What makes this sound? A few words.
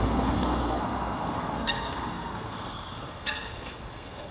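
street ambience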